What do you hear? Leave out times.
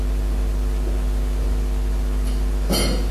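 Steady electrical mains hum on the recording.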